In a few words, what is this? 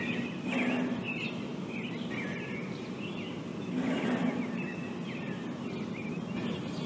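refrigeration unit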